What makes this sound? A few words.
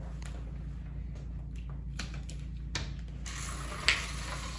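mop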